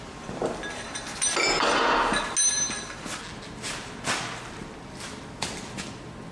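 Metal knocks and clinks, several separate strikes, with a louder clattering jangle of ringing metal about one and a half seconds in.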